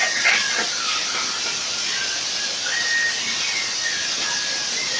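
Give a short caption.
Large scissors cutting through cotton dhoti cloth.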